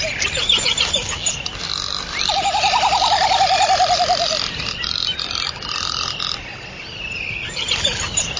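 Male frigatebird with its red throat pouch inflated giving its courtship display call, a rapid warbling trill. One trill trails off at the start and a second runs for about two seconds from about two and a half seconds in, with fainter higher-pitched calls behind it.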